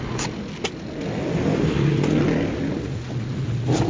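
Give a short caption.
Black metal case panels of an audio mixer being fitted back on by hand: scattered sharp clicks and knocks of sheet metal against the chassis and the bench, with spells of a low hum in between.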